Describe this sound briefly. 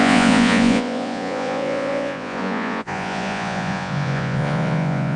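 Racing saloon car engines of the 1.4-to-3-litre class at full throttle, one car after another, each pitch climbing as the engine revs out and dropping at every upshift. Abrupt changes of sound mark cuts between passing cars.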